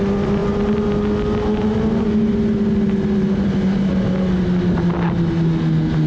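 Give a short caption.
Kawasaki Ninja ZX-10R's inline-four engine heard from the rider's seat while riding.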